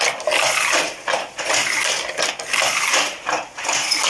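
Wooden loom weaving hammock cloth, clattering as it is worked by hand: a rapid, uneven run of sharp wooden knocks and clacks, several a second.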